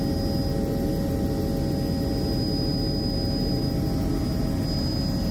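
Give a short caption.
Helicopter in level flight heard from inside its cabin: a steady, loud drone of engine and rotor with a constant high whine above it.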